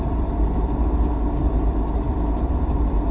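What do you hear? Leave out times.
Car engine idling at a standstill, heard from inside the cabin as a steady low hum.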